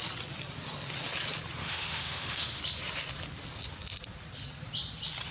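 Wind buffeting the microphone as a steady low rumble, with scattered rustling of dry leaf litter and a couple of short high chirps.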